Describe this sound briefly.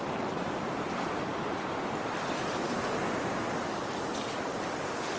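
Ocean surf breaking and washing up a flat beach, a steady rushing with wind buffeting the microphone.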